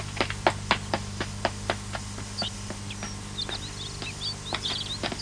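Steady footsteps, about four a second. Small birds chirp from about two and a half to four and a half seconds in, over a low steady hum.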